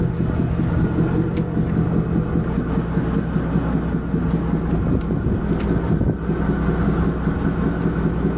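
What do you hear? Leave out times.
Fishing boat's engine running steadily with a low, even drone.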